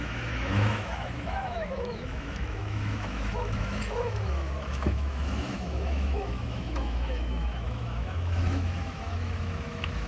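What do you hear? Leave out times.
Engine of a modified off-road 4x4 revving under heavy load, its low rumble swelling and dropping as it claws up a steep dirt mound, with spectators' voices and shouts over it.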